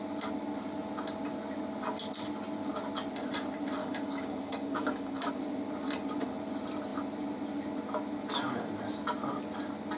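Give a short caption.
Reef aquarium running: water trickling and dripping into the overflow weir over a steady hum from the tank's pumps. Scattered light clicks come from hands handling the plastic light mount on the tank rim.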